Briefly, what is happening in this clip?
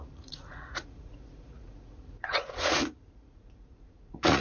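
Close-miked eating of raw squid sashimi noodles and sea cucumber intestines: wet chewing and mouth clicks, broken by several short slurps from the spoon and chopsticks.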